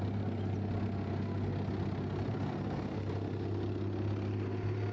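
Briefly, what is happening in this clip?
Main battle tanks driving past in a column, their heavy engines running with a steady low hum under a dense, even rumble.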